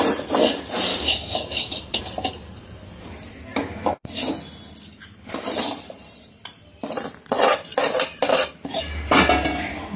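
Slotted steel spatula scraping and clinking against an aluminium kadai as dry vermicelli is stirred and roasted brown in ghee. Louder metal clanks come in the second half.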